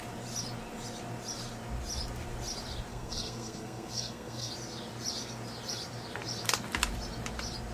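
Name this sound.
bird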